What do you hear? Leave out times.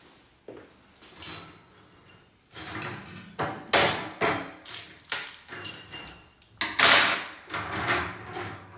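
Plastic wrapping crinkled and pulled off a flat-packed metal wire mesh document tray.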